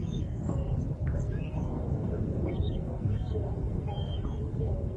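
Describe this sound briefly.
Many small birds chirping, short high chirps coming quickly one after another without a break, over a steady low background noise.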